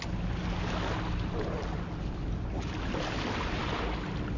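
Wind buffeting the microphone over choppy water lapping at the shore, with a steady low rumble. A single sharp click comes about a quarter-second in.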